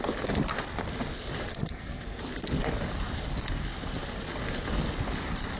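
Mountain bike rolling over a snow-dusted dirt track: a steady low rumble of tyres and wind on the microphone, with scattered sharp clicks and rattles from the bike.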